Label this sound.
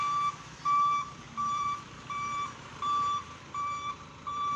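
reversing alarm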